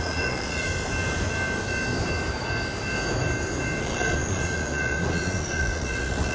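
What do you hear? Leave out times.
Double-stack container train rolling by at speed: steady rumble and clatter of the well cars over the rails, with intermittent high wheel squeal. A grade-crossing bell rings steadily throughout.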